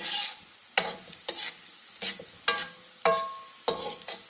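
Metal spatula scraping and knocking against a metal wok as julienned carrots are stirred in hot oil, about two strokes a second, a few ringing briefly. Underneath is a light sizzle of the carrots frying while their water cooks off.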